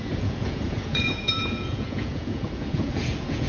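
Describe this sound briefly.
Narrow-gauge passenger coaches of a steam train rumbling past on the track as the train pulls away.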